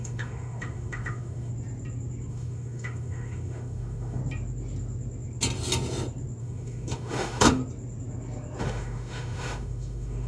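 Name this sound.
pots and pans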